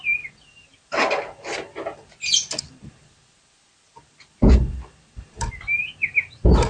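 Oriental magpie-robin (kacer) singing: short whistled, gliding notes mixed with harsh, scratchy notes. Loud harsh bursts come about four seconds in and again near the end.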